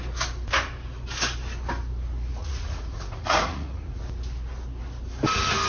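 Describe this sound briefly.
Framed pictures and small decor pieces being handled and set against the wall: scattered light taps, knocks and rustles.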